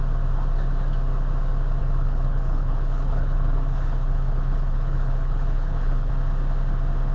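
Heuliez GX 127 city bus's diesel engine idling steadily with a low, even hum.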